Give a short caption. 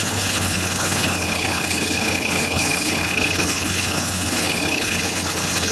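Brush cutter fitted with a circular saw blade, its motor running at a steady speed while the spinning blade cuts into a watermelon.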